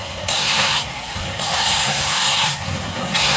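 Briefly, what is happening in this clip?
Horizontal disc sander sanding small wooden box parts.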